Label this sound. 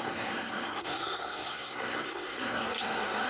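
wood lathe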